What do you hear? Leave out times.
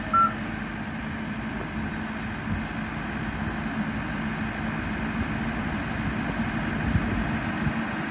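Case 580 Super N backhoe loader's 97 hp turbo diesel engine running steadily while the machine drives.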